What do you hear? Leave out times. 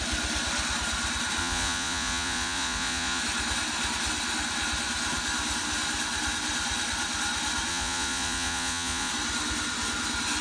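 Band sawmill running steadily while a mahogany log is fed through the blade, the saw's drive giving a fast, even low pulsing under the noise of the cut.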